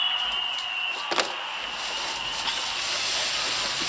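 Television set switched on to a sports broadcast: a steady noise with a high steady tone that comes on suddenly, and a single click a little over a second in.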